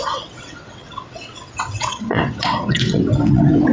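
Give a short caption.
Wet chewing and mouth smacks of a person eating rice and fish curry by hand, with sharp clicks as the fingers pick up food.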